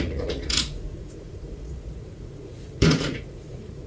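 Dried fava beans set down one at a time on a paper sheet on a table: faint, short clicks, two in the first second and another about three seconds in.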